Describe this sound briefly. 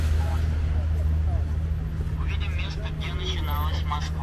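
City street traffic: a steady low engine rumble from the road.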